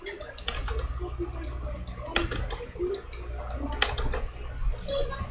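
Irregular clicks of a computer mouse and keyboard, faint, over a low steady hum.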